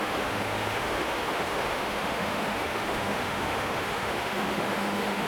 豐原里, Taitung City - irrigation waterways
Farmland irrigation waterways, The sound of water
Zoom H2n MS + XY